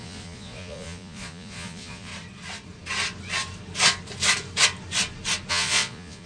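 Paintbrush stroking bitumen waterproofing paint onto a concrete pond floor and wall: soft rubbing at first, then quick scratchy brush strokes, about two a second, from about two and a half seconds in.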